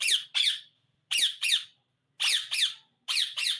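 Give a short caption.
A parakeet squawking loudly and harshly in quick runs of short calls.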